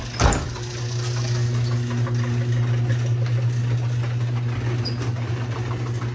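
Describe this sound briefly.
Electric garage door opener running.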